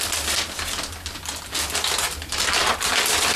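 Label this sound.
package rustling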